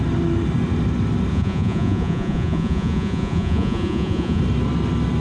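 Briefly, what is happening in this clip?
Case CX80 excavator's diesel engine running steadily under working load, heard from inside the cab as the boom and bucket are worked, with a few faint knocks.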